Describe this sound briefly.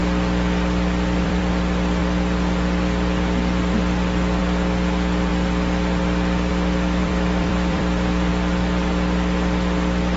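Steady low electrical hum over faint hiss, unchanging throughout.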